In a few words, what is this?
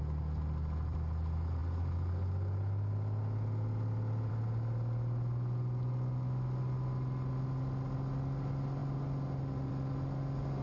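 airplane engine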